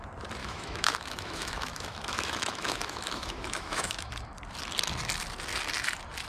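Plastic crinkling and rustling with small irregular clicks as hands handle small parts.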